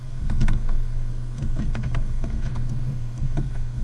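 Typing on a computer keyboard: a quick, irregular run of key clicks as a command is typed, over a steady low hum.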